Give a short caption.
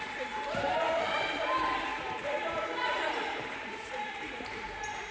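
Basketball game play in a large gym: a ball bouncing on the court floor, sneakers squeaking and players' voices calling out, all echoing in the hall.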